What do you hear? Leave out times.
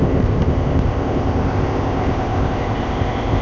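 Triumph Tiger 800 motorcycle riding at road speed: wind buffeting on the microphone over a steady low rumble, with the engine note slowly rising and falling as the throttle changes.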